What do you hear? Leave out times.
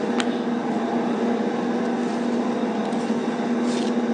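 Steady, unchanging mechanical drone with a constant low hum, like an idling engine or generator.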